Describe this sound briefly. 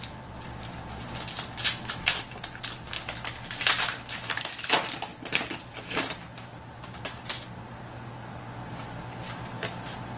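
Trading cards and foil pack wrappers being handled: bursts of crisp flicking, clicking and crinkling as cards are sleeved and sorted.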